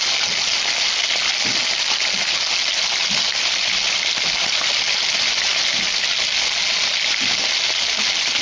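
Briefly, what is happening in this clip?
Hot oil sizzling steadily in a large iron karahi as food deep-fries, with faint ticks of a ladle in the oil.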